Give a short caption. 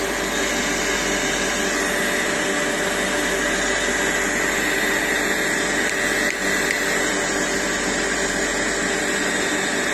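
Electric water pump motor running with a steady whirr and hum.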